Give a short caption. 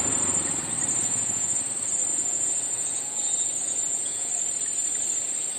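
Insects droning in a steady, high-pitched whine that holds without a break, over a faint hiss.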